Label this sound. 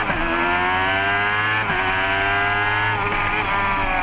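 motorcycle engine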